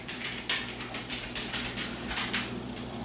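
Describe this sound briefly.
A stiff sheet of dried dyed paper rustling and crackling in irregular little clicks as it is held and tilted by hand, over a steady low hum.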